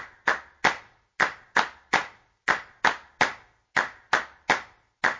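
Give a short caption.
Hands clapping a steady rhythm in repeating groups of three.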